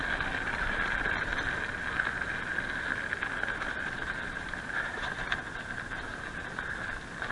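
Mountain bike rolling fast down a dirt singletrack: a steady high buzz of tyres and bike over the ground, with small rattles and knocks as it crosses rough spots.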